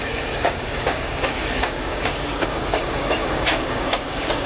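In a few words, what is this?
passenger train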